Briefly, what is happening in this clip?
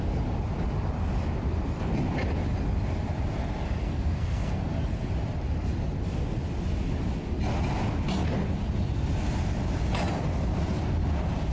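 Freight train of autorack cars rolling past close by: a steady loud rumble of steel wheels on the rails, with scattered clanks and knocks from the cars.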